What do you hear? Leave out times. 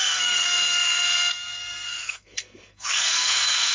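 Cordless drill turning an M4 tap to cut threads into clear cast epoxy resin.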